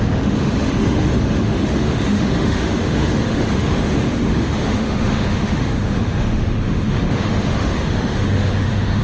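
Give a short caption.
Car driving at a steady speed: an unbroken rush of wind and road noise over a low, steady engine hum.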